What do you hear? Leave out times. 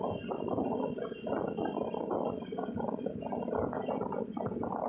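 Road and cabin noise inside a moving car, with a continual irregular rattling and scraping, as picked up by a dashboard-mounted phone.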